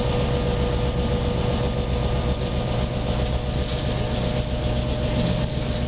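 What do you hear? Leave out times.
NOHAB M61 diesel-electric locomotive's EMD 567 V16 two-stroke diesel running steadily at low revs, a deep even throb.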